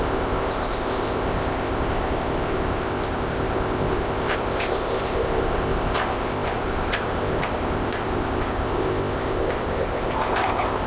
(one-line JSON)
{"title": "Alkmaar, Nederland - Wind en Bells", "date": "2014-04-25 18:01:00", "description": "Alkmaar (shotgun and ambisonics)", "latitude": "52.66", "longitude": "4.76", "altitude": "1", "timezone": "Europe/Amsterdam"}